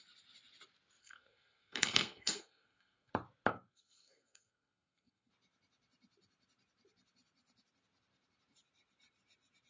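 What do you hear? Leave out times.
Coloured pencil scratching faintly on paper as it shades in a drawing.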